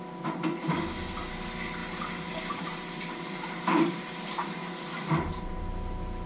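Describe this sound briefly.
Kitchen work at the stove: a few sharp metal knocks and clatters of pots, lids and a flat metal grater being handled, with two stretches of rushing noise, over a steady electrical hum.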